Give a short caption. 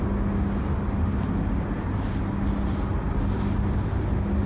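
Station ambience: a steady low hum over an uneven low rumble.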